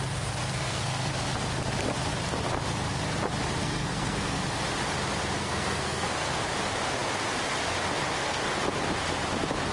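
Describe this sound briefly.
Powerboat engines running at speed, a steady low drone whose pitch shifts a little now and then, over a constant rush of water from the hulls and wakes. Wind buffets the microphone throughout.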